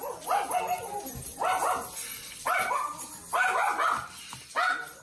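Dog barking repeatedly, about once a second, in short loud barks.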